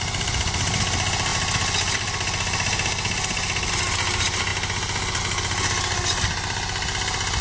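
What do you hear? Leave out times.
Small engine of a self-propelled reaper-binder running steadily under load as it cuts wheat.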